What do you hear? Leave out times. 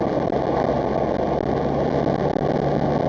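Car engine and tyre noise heard from inside the moving car's cabin.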